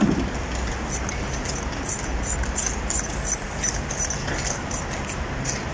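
Light, irregular metallic clicking and rustling as a metal grooming comb is worked through a Caucasian shepherd dog's thick coat, over steady outdoor background noise. A brief low thump just after the start.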